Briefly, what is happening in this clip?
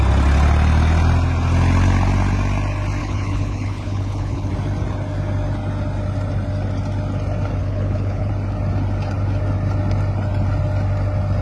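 A tractor's diesel engine working under load as it pulls a disc plough through dry soil.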